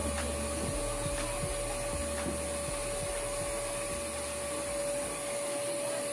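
Canister vacuum cleaner running steadily with a high whine as it is pushed over carpet; it cuts off abruptly near the end.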